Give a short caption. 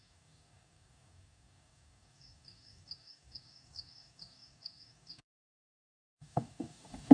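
A small bird calling: a brief phrase.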